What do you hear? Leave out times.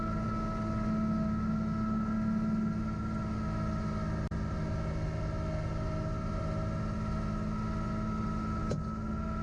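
Kubota B2650 tractor's three-cylinder diesel engine running steadily with its front snowblower rig.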